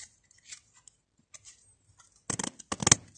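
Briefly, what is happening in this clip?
Scissors snipping at card and tape.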